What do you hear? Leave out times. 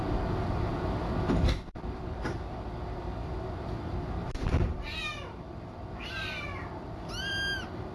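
Kitten mewing: a few faint, short high mews.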